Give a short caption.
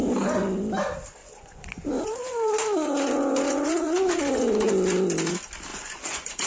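A cat yowling at a rival cat: two long, drawn-out, wavering calls.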